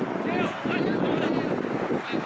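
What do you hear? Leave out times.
Indistinct shouting voices of players and spectators across an outdoor soccer field.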